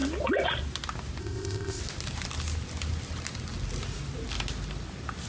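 Plush fabric of a Fisher-Price Soothe & Glow Seahorse being handled, rustling and crinkling as fingers work inside an opening in the toy, with a short rasp right at the start and a few faint clicks after.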